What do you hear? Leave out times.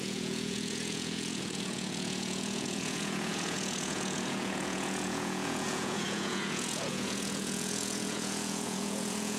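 Modified racing lawn mower engines running hard as several mowers lap a dirt oval, their pitch stepping up and down as they throttle and pass.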